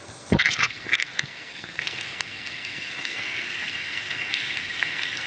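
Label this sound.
rain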